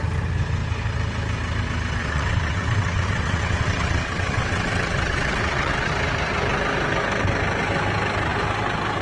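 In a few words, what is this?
tractor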